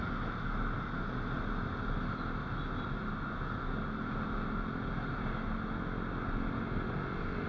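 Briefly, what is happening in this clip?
Motorcycle engine running at road speed under a steady rush of wind and road noise, the engine note shifting a little with the throttle.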